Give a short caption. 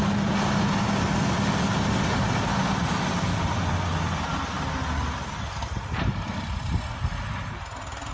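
John Deere 670CH motor grader's diesel engine running under load as it grades loose soil.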